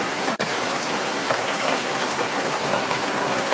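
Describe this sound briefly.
Steady rainfall.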